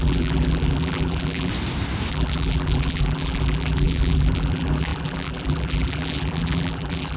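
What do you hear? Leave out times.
Steady rain falling.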